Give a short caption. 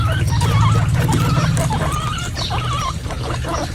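Guinea pigs munching vegetables and watermelon: a dense run of small wet crunching clicks. Under it runs a low steady hum that swells and fades.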